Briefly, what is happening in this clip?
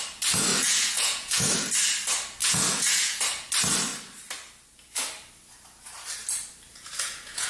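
A 3D-printed pump-action repeating mini bow being cocked and shot over and over.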